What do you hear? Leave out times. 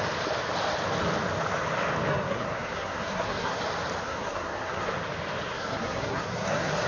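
Wind buffeting the microphone over a steady wash of water, with a faint steady hum underneath.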